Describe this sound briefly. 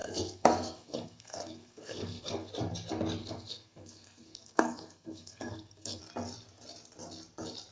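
A metal spatula scraping and clinking against an aluminium kadai in quick, irregular strokes as peanuts are stirred with sugar and a little water.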